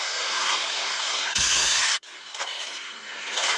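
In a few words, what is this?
scrubbing brush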